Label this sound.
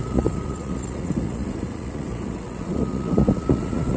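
moving vehicle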